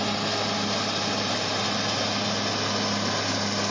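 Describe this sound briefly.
Caterpillar D6R XL bulldozer's diesel engine running steadily under working load.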